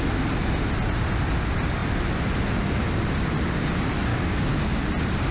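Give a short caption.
Lilium 5th Generation Demonstrator eVTOL in flight at about 40 knots, picked up by a camera mounted on the aircraft: a loud, steady rush of airflow and electric ducted fans, with wind buffeting the microphone.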